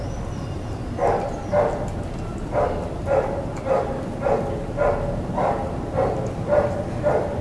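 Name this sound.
dog chewing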